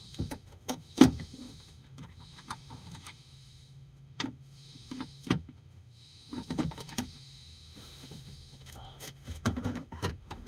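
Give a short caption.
A ratchet backs out a window regulator motor bolt inside a car door.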